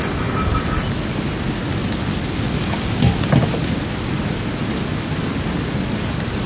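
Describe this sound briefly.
A knife trims the crusts off slices of white bread on a plastic cutting board.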